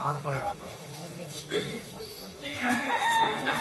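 A rooster crowing, one long held call that starts in the second half, over faint voices.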